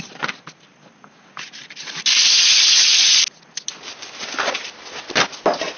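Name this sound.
workbench noises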